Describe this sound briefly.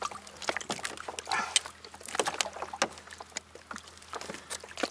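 Water sloshing and trickling around a kayak, with scattered knocks and splashes.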